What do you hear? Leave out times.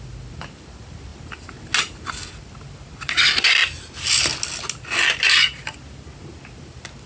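Small plastic donut-shaped containers being handled and snapped open, with sharp clicks and rattling.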